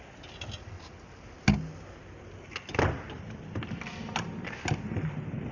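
Stunt scooter clacking and knocking on concrete as it is ridden and hopped: one loud sharp clack about a second in, then several more knocks over the rumble of small hard wheels rolling.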